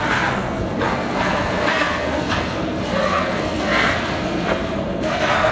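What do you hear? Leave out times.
Large metal-spinning lathe turning a sheet-metal satellite dish.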